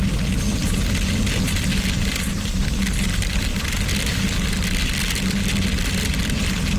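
Wind rushing over a bike-mounted action camera's microphone, with gravel bike tyres crunching and humming over a loose gravel road at racing speed (about 23–25 mph). The sound is steady throughout.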